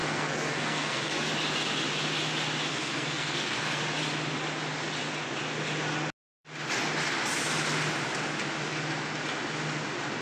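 Girak six-seat detachable gondola's station machinery running: the rows of tyre wheels drive the cabins slowly around the station rail, a steady mechanical running noise over a low, even hum. The sound drops out completely for a moment just past halfway, then carries on the same.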